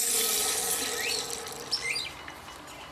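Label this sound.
hydraulic press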